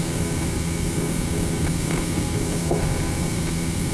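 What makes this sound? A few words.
film soundtrack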